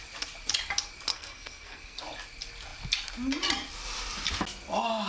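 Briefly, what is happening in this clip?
Kitchen utensils clinking and scraping against pots and bowls while food is stirred and dished up: a steady run of small, sharp clinks.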